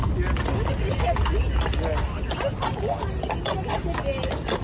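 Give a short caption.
Horses' hooves clip-clopping on asphalt as several mounted police horses walk by.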